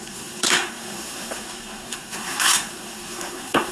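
Handling noise from nail-art work: two sharp clicks about three seconds apart, the first the loudest, with a soft brief rustle between them as fingers and small tools touch the plastic practice nail tip and the work surface.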